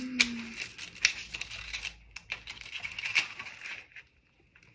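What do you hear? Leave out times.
Clear plastic packets of adhesive embellishment dots with cardboard headers being shuffled and flipped through by hand, crinkling and rustling with small clicks.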